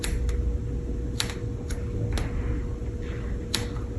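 A fine paintbrush tapping and flicking on paper in short strokes: a handful of faint, sharp clicks at uneven intervals, over a low steady hum.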